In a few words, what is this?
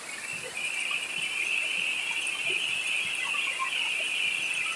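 insects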